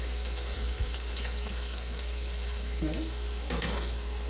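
Lamb chops sizzling steadily in hot oil in a cast-iron skillet, with a few sharp clicks of metal tongs near the end as the chops are lifted out.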